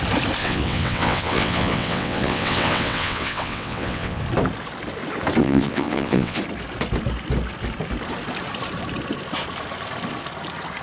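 Wind buffeting the microphone over choppy sea, with water washing; the gusts swell and fall, loudest about five and a half to six and a half seconds in.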